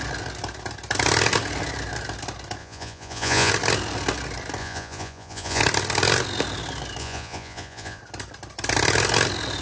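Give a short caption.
Harley-Davidson Sportster V-twin running through a home-made turbo header into a Subaru WRX TD04H turbocharger with its outlet open, no downpipe fitted.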